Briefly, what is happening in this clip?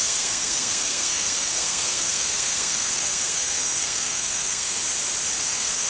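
Band sawmill running.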